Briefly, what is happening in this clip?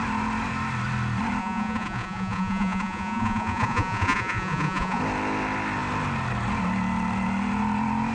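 Yamaha Super Ténéré's parallel-twin engine running on the move, its pitch falling and climbing back several times as the rider eases off and opens the throttle.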